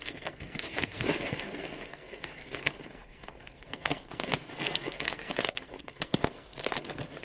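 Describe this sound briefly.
Plastic packaging and a cardboard box rustling and crinkling as packs of cat food are handled and unpacked.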